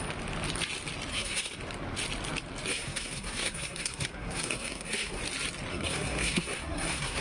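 A clear plastic bag crinkling and rustling in a quick run of small crackles as hands work it off a mixer grinder's motor base.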